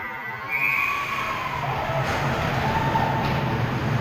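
A siren-like goal horn wailing for a goal, starting about a second in and sliding slowly lower, over rink noise.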